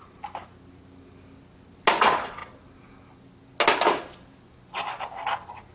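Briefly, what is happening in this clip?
Steel machine-skate parts and ball bearings being handled and set down on a metal workbench.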